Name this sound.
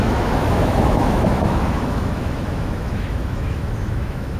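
road traffic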